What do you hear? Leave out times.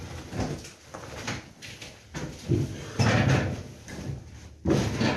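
Demolition rubble being loaded into woven plastic sacks.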